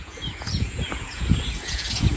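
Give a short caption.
Outdoor ambience with many short bird chirps over an uneven low rumble.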